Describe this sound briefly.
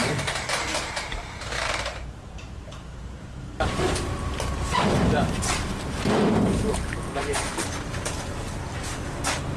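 Building-site work sounds.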